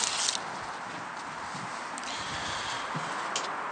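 Rustle of a fleece plant cover being handled over a potted palm, then soft footsteps over a steady outdoor hiss, with a small click near the end.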